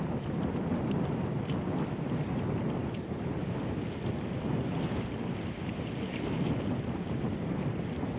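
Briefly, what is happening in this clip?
Ocean surf breaking and washing over the shallows, heavily overlaid by wind buffeting the microphone; a steady, loud rumbling noise throughout.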